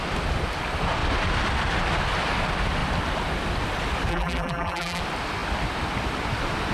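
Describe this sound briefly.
Small waves breaking and washing up a shallow sandy beach, with wind buffeting the microphone in a low rumble.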